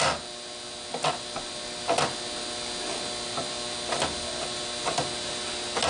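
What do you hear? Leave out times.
Woodland Scenics Dust Dabber cleaning putty being pressed onto and pulled off a plastic model building roof, giving a couple dozen irregular sharp clicks and sticky pops. A steady electrical hum runs underneath.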